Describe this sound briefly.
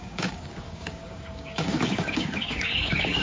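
Plastic mesh crates knocked and shifted on a concrete floor: a couple of knocks.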